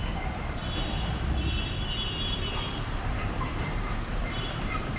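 Engine of a small goods mini-truck running with a steady low rumble as it reverses slowly.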